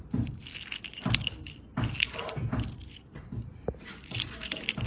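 A worn metal watch and its link bracelet clinking and scraping as it is turned over in the hand, with irregular small clicks, rattles and soft knocks of handling.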